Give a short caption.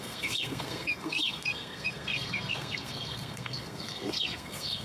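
Five-week-old bantam Wyandotte chicks peeping.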